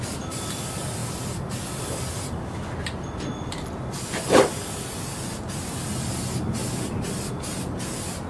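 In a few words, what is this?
spray paint can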